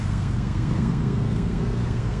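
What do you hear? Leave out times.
Steady traffic noise on a busy city street: a continuous low rumble of passing vehicles, without a break.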